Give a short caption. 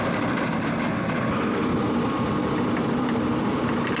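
JCB 3DX backhoe loader's diesel engine running steadily under hydraulic load as the backhoe digs and loads stone.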